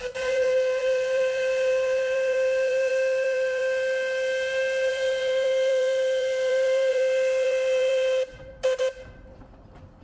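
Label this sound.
steam whistle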